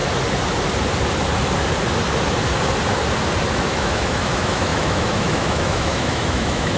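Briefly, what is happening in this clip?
Rain-swollen river in flood, muddy water rushing steadily and spilling over a low concrete dam.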